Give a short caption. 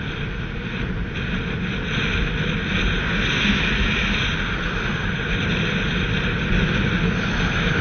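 Wind rushing over the microphone of a bike-mounted camera while a road bicycle rides fast downhill, with the tyres rumbling on coarse asphalt.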